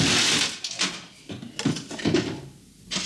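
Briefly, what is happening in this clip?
Rough chunks of mineral ore dumped onto a stainless steel sink drainboard.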